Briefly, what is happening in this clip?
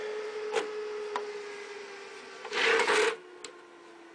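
The power supply's small cooling fan whirs with a steady tone that slowly falls in pitch and fades as the fan slows down.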